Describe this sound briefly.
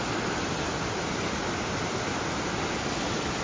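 River rushing through whitewater rapids: a steady, unbroken rush of water like white noise, even in level throughout.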